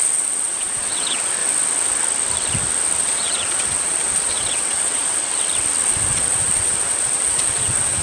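Steady high-pitched drone of insects in swamp grass, with short falling chirps repeating about once a second over it.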